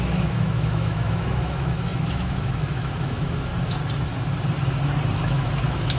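A samosa deep-frying in hot ghee in a karahi: light sizzling and scattered crackles over a steady low hum.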